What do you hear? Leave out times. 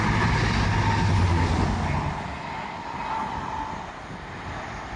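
Transport for Wales passenger train hauled by a Class 67 diesel locomotive (two-stroke V12) passing close by.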